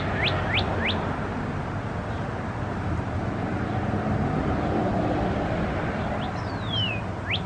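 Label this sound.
bird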